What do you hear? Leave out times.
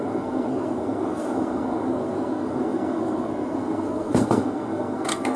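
A steady hum, with a few short sharp clicks and taps from handling tools and the circuit board on the workbench.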